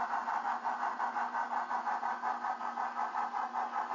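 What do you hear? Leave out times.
On30-scale model train running along the track: a steady whir from its small motor and gears with fast, even clicking, the pitch sinking slightly and the level easing off over the stretch.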